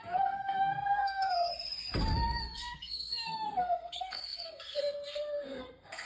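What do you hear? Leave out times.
Pet capuchin monkey, excited at greeting its owner, giving a run of long, wavering, high-pitched calls that fall away at their ends, several in a row.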